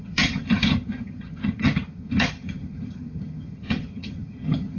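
About six sharp metal clinks and knocks at uneven intervals, the loudest near the start and about halfway through, as hands work on a UFP A-60 trailer surge brake actuator during reassembly.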